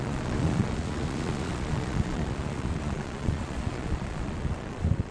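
Steady wash of sea waves, with wind buffeting the microphone in irregular low rumbles.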